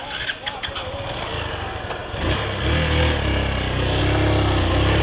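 Honda motorcycle engine pulling away, its note getting louder and rising in pitch about halfway through, after a few light clicks and rattles at the start.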